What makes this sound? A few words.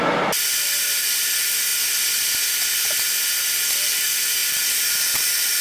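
hiss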